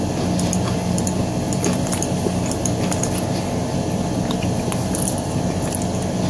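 A computer mouse clicking a dozen or so times, irregularly, over a steady low hum.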